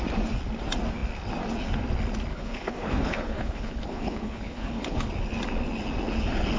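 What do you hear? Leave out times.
Mountain bike rolling downhill on a gravel and dirt trail: tyre noise on the loose surface with the bike rattling over bumps and wind rumbling on the microphone, louder in a couple of faster stretches.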